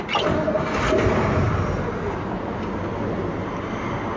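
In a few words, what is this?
car engine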